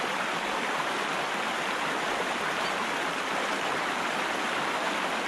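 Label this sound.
running water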